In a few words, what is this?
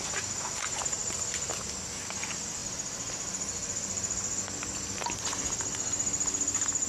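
insects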